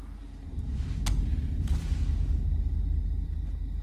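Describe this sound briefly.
Low, steady rumbling drone of a film soundtrack.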